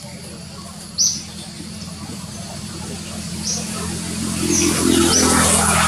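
A few short, high chirps of birds calling, the loudest about a second in and three more later, over a low steady hum; a broader noise builds up over the last two seconds.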